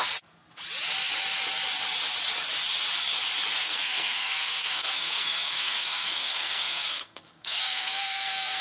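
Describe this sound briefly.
Cordless drill spinning a brush attachment against a piston top inside a small-block Chevy cylinder, scrubbing the crusty surface clean.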